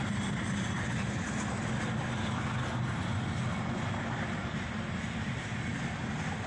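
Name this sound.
freight train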